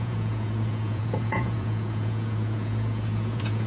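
A white dish of seasoning taps once against a glass mixing bowl about one and a half seconds in, a sharp, briefly ringing clink, with a fainter tick near the end. A steady low hum runs underneath.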